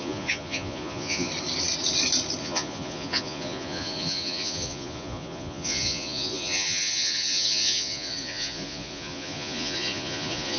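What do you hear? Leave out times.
Salmon steak sizzling as it fries in oil in a non-stick pan, with sharp clicks of metal tongs against the pan.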